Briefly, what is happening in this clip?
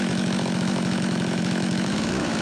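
Chainsaw cutting into a dead white pine trunk to make the hinge for a felling cut: the engine runs at high revs.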